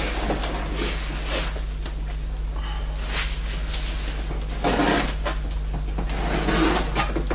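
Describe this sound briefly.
Large cardboard box being opened and handled: flaps rustling and scraping, with scattered knocks and thumps, over a steady low hum.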